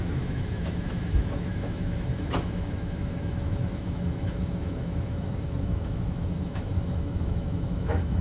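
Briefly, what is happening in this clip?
Bombardier BiLevel commuter rail car, heard from inside: a steady low rumble with scattered clunks and knocks.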